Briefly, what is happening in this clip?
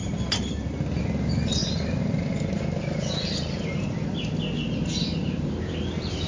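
Small birds chirping in short, scattered bursts over a steady low hum.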